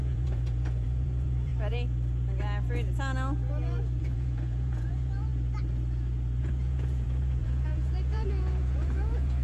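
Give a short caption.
Miniature railway train's engine running steadily, a loud low drone.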